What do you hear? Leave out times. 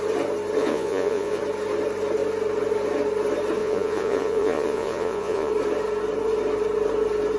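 Alveored electric meat grinder running steadily with a constant hum while it grinds chunks of meat into mince.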